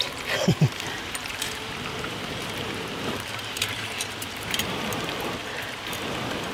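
Small fish frying in hot oil in a skillet: a steady sizzle with scattered crackling pops.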